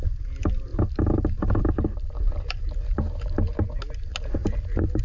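Underwater sound from a submerged camera: a steady low rumble of water with many sharp, irregular clicks and crackles, thickening into a dense run of rapid crackling between about one and two seconds in.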